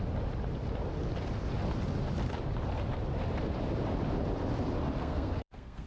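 Wind buffeting an action camera's microphone during a fast ride down powder snow: a loud, steady rumbling roar. It cuts out abruptly near the end, then comes back quieter.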